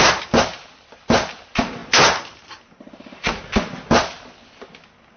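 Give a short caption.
Sporadic gunfire.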